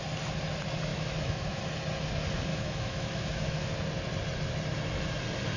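A vehicle running steadily: an even rumble with a faint steady hum throughout.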